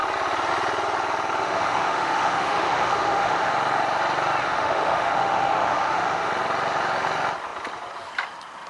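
Motorcycle running at low speed with steady riding noise, which drops away suddenly about seven and a half seconds in as the bike stops; a few faint clicks follow.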